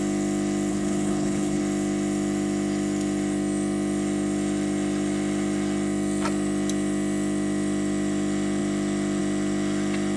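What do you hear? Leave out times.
Hot-air rework gun running, its blower giving a steady, even hum while it heats solder on a circuit board until it softens.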